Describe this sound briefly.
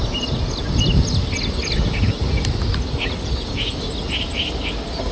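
Train rumbling past in the distance while birds chirp all around.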